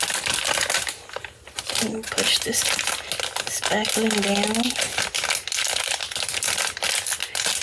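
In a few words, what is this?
piping bag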